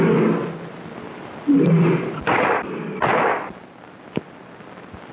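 A lion roaring and snarling in four short bursts, the last ending about three and a half seconds in, followed by a single sharp click.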